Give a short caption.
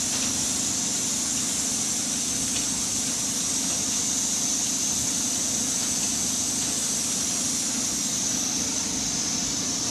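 Steady, unbroken din of palm oil mill threshing-station machinery running, the conveyors and threshing drum carrying and tumbling palm fruit bunches, with a high hiss through it.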